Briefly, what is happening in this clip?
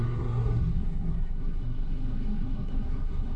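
Heavy trucks in a passing convoy, with a steady rumble of diesel engines.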